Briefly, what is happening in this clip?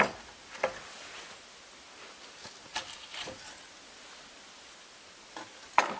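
Power drill with a spade bit boring into a log.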